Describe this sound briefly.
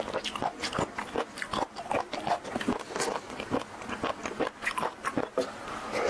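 Close-miked eating sounds: rapid wet chewing clicks and mouth smacks.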